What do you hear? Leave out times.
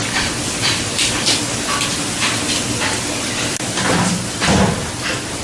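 Knife cutting a large Spanish mackerel into steaks on a cutting board: scattered short clicks and knocks of the blade through the fish and against the board.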